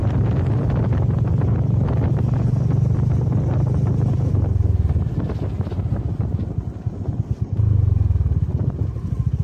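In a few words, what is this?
vehicle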